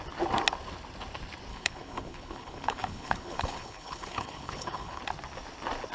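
Mountain bike rolling down a rocky dirt singletrack: tyres running over stones and dry leaves under a low steady rumble, with irregular sharp clicks and knocks as the bike rattles over rocks.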